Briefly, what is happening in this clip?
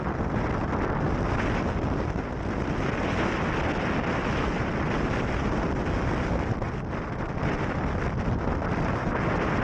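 Strong storm wind blowing hard across the microphone, loud and steady with swells of gusts, over the rush of waves breaking along a sailboat's hull.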